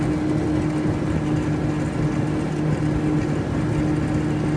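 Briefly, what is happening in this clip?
25 hp Johnson outboard motor running at a steady cruising speed with an unchanging pitch, pushing a jon boat across choppy water, over a steady hiss of wind and water.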